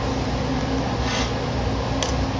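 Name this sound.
knife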